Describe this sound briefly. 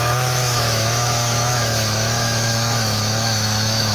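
Backpack brush cutter's small petrol engine running steadily at high speed while its spinning head cuts weeds and grass, the engine note wavering slightly as it takes the load.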